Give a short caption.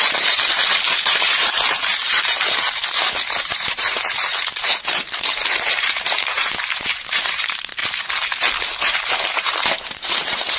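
Plastic wrappers and a clear plastic bag crinkling and tearing as they are handled and opened by hand. First comes a stretch of rustling.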